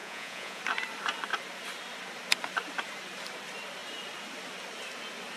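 Steady outdoor background hiss, broken by two short runs of sharp clicks, about half a second in and again near the middle.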